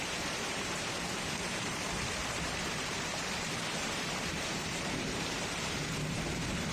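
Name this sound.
rain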